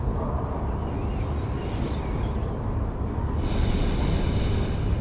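Layered library ambience track: a steady low rumble, faint chirps about one and a half seconds in, and a soft breath-like hiss from about three and a half to four and a half seconds in.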